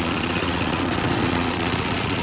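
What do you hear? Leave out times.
Excavator running and working, a steady machine noise with a fast, even rattle.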